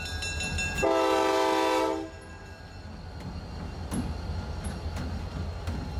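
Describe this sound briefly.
Wheeling & Lake Erie diesel freight locomotives passing with engines running, sounding the air horn in four blasts, the last the longest, as for a grade crossing.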